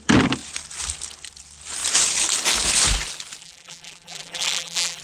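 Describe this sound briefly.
Dry fallen leaves crunching and rustling under boots and hands in irregular bursts.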